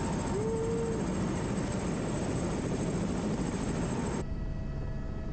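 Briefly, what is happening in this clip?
Helicopter running on the ground with its rotor turning: loud, steady engine and rotor noise.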